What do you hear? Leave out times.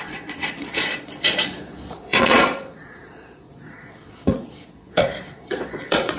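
A spatula cutting through a layered crepe-and-chicken pastry and scraping against the plate in a series of short scrapes and knocks.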